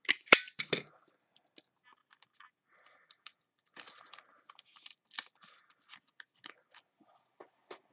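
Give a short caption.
Trading cards and clear plastic sleeves being handled on a table, with a box cutter in use.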